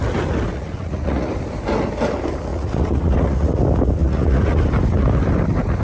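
Wind buffeting the microphone of a snowboarder riding fast downhill, mixed with the hiss and scrape of the snowboard on packed snow. The hiss grows brighter about two seconds in.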